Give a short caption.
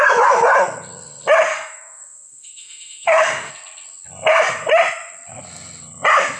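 A small dog barking in short groups of one to three, about a dozen barks with pauses between, alarm barks at a scarecrow it takes for a person.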